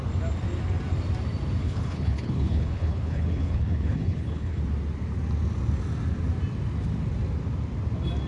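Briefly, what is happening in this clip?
Busy street traffic recorded from a moving motorcycle: a steady low rumble, with a few brief horn toots from nearby vehicles.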